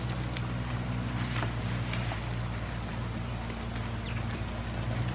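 Goats browsing a leafy plant, with scattered crackles and snaps of leaves being torn and chewed. Under it runs a steady low mechanical hum, the loudest sound throughout.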